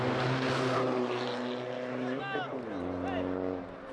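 An engine drones steadily with an even pitch, which drops near the end. A voice calls out briefly over it.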